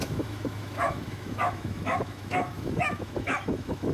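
Dog barking repeatedly, about two barks a second, over the steady low hum of the vehicle being ridden.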